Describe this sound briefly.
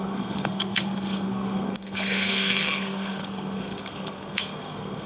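Baitcasting reel being cranked in two short spells of rustling winding during a slow worm retrieve, with two sharp clicks.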